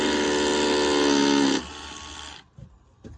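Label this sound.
power drill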